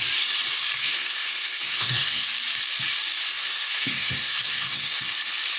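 Diced onion and tomato sizzling steadily in hot oil in a pot, being sautéed until the tomato gives up its juice. A spatula scrapes and stirs through them every second or so.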